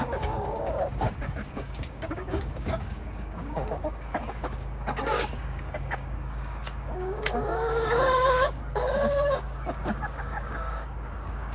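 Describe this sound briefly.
A flock of domestic hens clucking, in short scattered calls.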